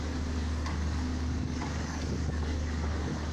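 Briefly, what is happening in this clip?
Crab fishing boat's engine running with a steady low drone, with wind buffeting the microphone.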